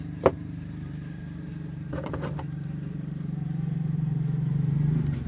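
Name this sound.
vehicle engine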